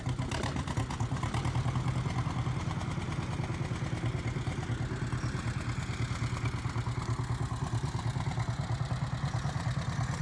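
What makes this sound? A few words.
tractor engine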